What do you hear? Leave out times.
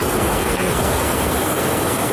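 Button-attaching machine being run through a cycle.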